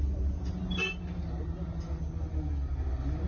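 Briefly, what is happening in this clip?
Airport shuttle bus engine running with a heavy low rumble, heard from inside the bus.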